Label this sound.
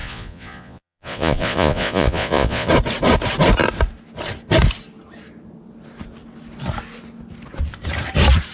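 hand saw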